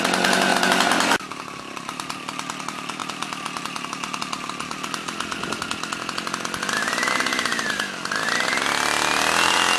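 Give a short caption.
Small two-stroke engine of a Vulcan VAT-820P backpack mist blower (82.4 cc) running loud and steady.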